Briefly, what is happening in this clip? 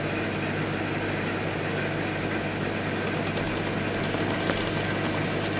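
Steady hum and whir of a Red Sea Max 130D reef aquarium's built-in pumps and fans, with a constant low drone.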